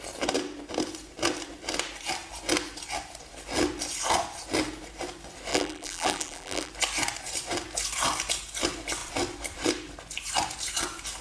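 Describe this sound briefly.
A person biting and chewing a chunk of granular, frosty ice: a dense crackle of many small crunches.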